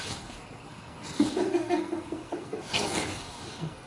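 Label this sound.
laughter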